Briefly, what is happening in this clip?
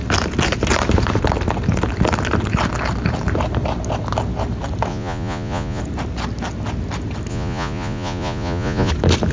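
Holland Lop rabbit chewing a raw cabbage leaf: quick, crisp crunching in runs of rapid bites, with short lulls between them.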